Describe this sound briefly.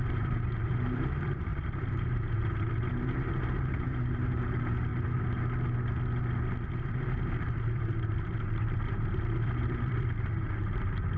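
Ultralight aircraft's engine and propeller running steadily while the plane taxis on a grass strip.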